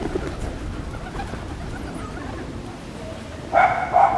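Two short, loud animal calls close together near the end, over faint street ambience with a few fainter calls before them.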